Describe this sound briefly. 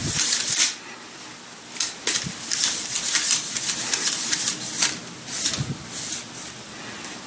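Wooden craft-stick scissor linkage with pin-and-cap joints being stretched out and folded back by hand: the sticks clack together and the joints click in an irregular patter.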